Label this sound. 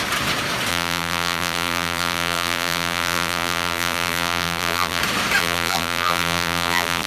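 metal file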